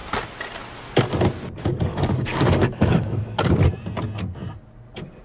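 A VCR taking in and loading a videocassette: a run of irregular clicks and clunks with motor whirring. Near the end comes a short rising whine as playback starts.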